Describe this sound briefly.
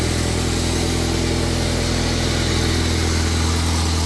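Honda Accord's four-cylinder engine idling steadily on its first run after being reassembled.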